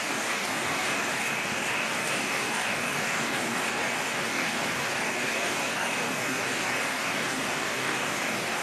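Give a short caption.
A 13-metre-wide mono-yarn net making machine running at production speed: a loud, steady mechanical din.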